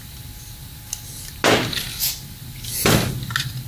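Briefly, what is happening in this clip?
Plastic parts of a Volvo I-Shift gear selector lever clicking and snapping as they are worked apart by hand: a few sharp clicks.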